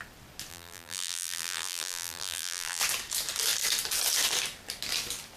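Foil wrapper of a Magic: The Gathering Double Masters booster pack crinkling as it is opened by hand. It starts about one and a half seconds in and goes on for about three and a half seconds in dense crackly bursts.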